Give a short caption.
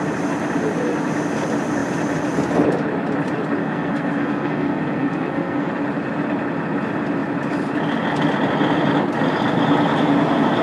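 Inside a KiHa 47 diesel railcar, its original DMF15HSA diesel engine running.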